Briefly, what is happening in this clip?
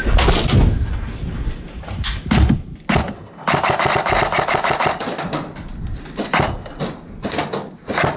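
Airsoft guns firing.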